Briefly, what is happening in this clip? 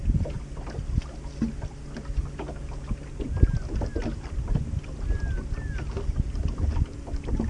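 Wind buffeting the microphone and small waves slapping irregularly against the hull of a bass boat, with a steady faint low hum underneath.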